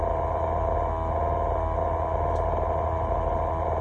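Steady mechanical hum inside a truck's sleeper cab: a low drone with a couple of steady higher tones over it.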